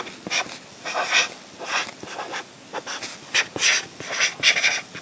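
Handwriting on an iPad touchscreen: faint, short scratchy strokes in an irregular run as letters are written.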